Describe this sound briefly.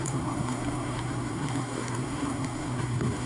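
Jalebi batter frying in hot oil in a cast-iron skillet.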